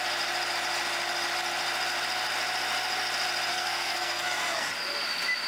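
Yarder engine running steadily under load as its winch drums work the cable lines. A little before five seconds in, the engine note drops and changes, as when the machine eases off or shifts.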